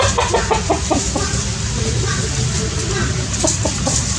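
A quick run of about eight short clucking calls in the first second and a half, then two fainter ones later, over a low steady background hum.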